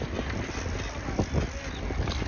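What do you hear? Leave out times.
Bicycles rolling over concrete slabs.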